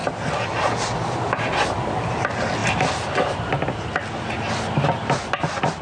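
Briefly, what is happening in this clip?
Kitchen knife cutting up a red sweet pepper: a run of irregular, sharp chopping taps.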